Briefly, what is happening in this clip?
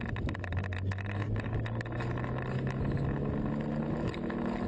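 Turbocharged EJ25 flat-four of a Subaru WRX STI under hard acceleration, heard from inside the cabin.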